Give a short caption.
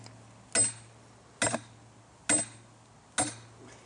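Steel soil-sampling probe being driven into the ground by metal-on-metal hammer blows.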